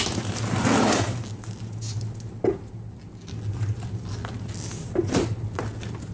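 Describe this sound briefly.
Hands squeezing and kneading a pink slime studded with small foam beads: irregular crackling pops and squishes.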